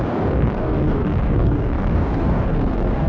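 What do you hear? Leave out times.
Wind rush and engine noise from a camera mounted on a Honda CBR600RR riding at speed, overloading the audio so that it is saturated throughout.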